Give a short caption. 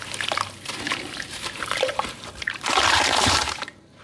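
Hands kneading and squeezing wet sand-cement slurry in water in a basin.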